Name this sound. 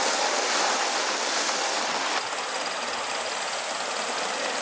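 model train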